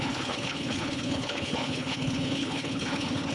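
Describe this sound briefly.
Rico RI6060 wood chipper's 6.5 hp engine running steadily while branches are fed through and chipped.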